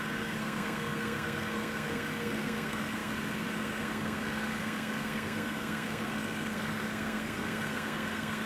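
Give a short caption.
Steady cabin noise inside an Airbus A380 taxiing on idling engines: an even hum with a constant low drone and a higher steady tone.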